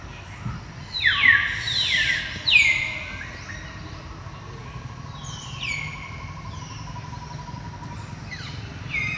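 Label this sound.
animal calls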